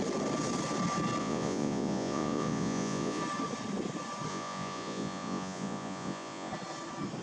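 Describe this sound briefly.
Container freight train passing close by, its long string of wagons rolling steadily along the track, with a faint high tone coming and going now and then.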